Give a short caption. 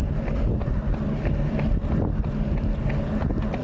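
Wind rushing over the microphone of a camera carried on a run: a loud, steady low rumble.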